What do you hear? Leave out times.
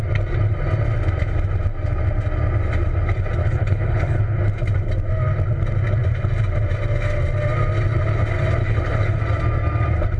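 Peugeot 207 rally car at speed on a dirt rally stage, heard from inside the cabin: the engine runs hard over a constant low rumble from the tyres and the dirt road. The engine note rises and falls slightly with the driving.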